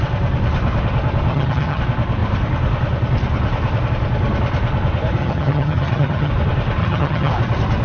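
Motorised outrigger boat's (bangka's) engine running steadily with the boat under way, a constant low drone.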